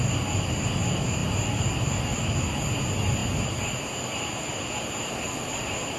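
Distant thunder rumbling low and dying away about three and a half seconds in, over a steady chorus of night insects.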